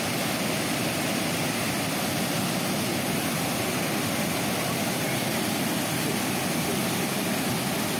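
Waterfall pouring into a pool: a steady, unbroken rush of falling water.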